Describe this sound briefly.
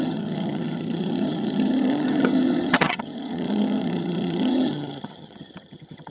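Enduro dirt bike engine running under changing throttle, its pitch rising and falling.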